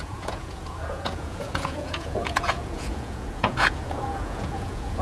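Scattered clicks and taps of handling as a soft lump of moldable material is dropped into a small cardboard box and pressed down by hand, with the loudest pair of clicks a little under four seconds in.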